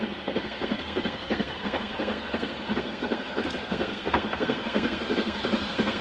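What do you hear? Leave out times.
Steam whistle of BR Standard Class 4 2-6-4 tank locomotive 80097.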